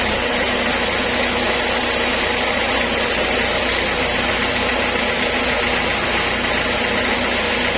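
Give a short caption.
Band sawmill running with a steady mechanical drone while sawing teak.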